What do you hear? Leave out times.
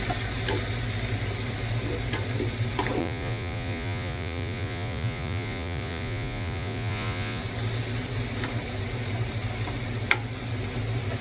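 Water spinach and buffalo meat stir-frying in a pan: a steady sizzle, with wooden chopsticks now and then clicking against the pan, over a steady low hum.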